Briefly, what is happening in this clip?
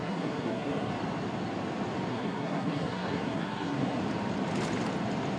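Semi truck cruising down a highway, heard from inside the cab: a steady diesel engine drone mixed with tyre and road noise, with no change in pace.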